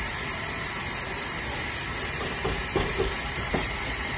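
Steady hiss of a thin sheet of rougag dough cooking on a hot griddle plate, with a few soft taps about two and a half to four seconds in.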